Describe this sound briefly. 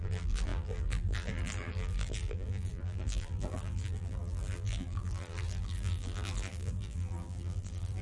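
Close-miked eating sounds: wet chewing and lip smacks with frequent sharp mouth clicks.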